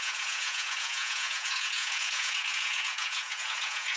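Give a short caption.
Metal meat grinder running with a continuous dense metallic rattle and clatter, full of small clicks, while socks are fed through it to be shredded.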